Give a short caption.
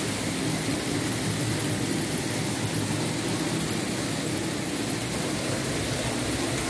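Märklin H0 model BR 74 steam locomotive running with its train on the track: a steady whir from the electric motor and the rolling noise of wheels on the rails.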